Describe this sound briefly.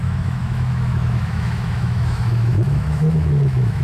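A car engine running steadily.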